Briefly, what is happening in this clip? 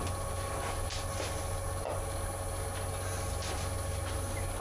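A lathe runs with a steady hum while it spins a cast Alumilite resin globe.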